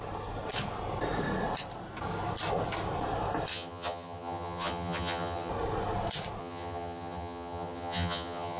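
Bonsai scissors snipping twigs and leaves off a ficus bonsai: about nine short, sharp snips at irregular intervals, two of them in quick pairs.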